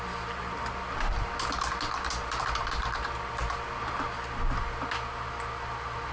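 Typing on a computer keyboard: a quick run of keystrokes starting about a second in, then a few scattered clicks before it goes still, over a faint steady hum.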